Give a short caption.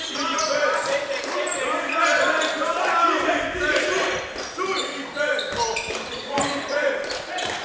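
Basketball being dribbled on a hardwood gym floor, scattered thumps, with players' voices calling out and echoing through the gymnasium.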